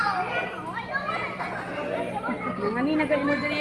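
Many children's voices calling out at once and overlapping: an audience shouting answers to a question. A man's voice cuts in near the end.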